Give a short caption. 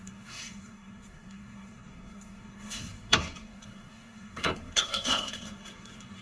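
Metal suspension hardware being handled by hand, clinking and knocking in several short clanks.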